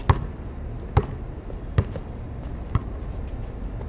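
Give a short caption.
Basketball bouncing on a concrete court as it is dribbled.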